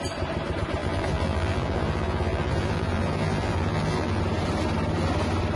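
Small 6.5 hp single-cylinder petrol engine just started, building up over the first second or so and then running steadily. It turns a belt-driven spice grinder.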